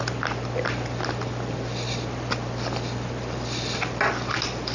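A foil retort pouch being emptied of beef-and-bean stew into a bowl: a few soft wet smacks and clicks, then crinkling and sharp ticks of the foil as the empty pouch is handled near the end.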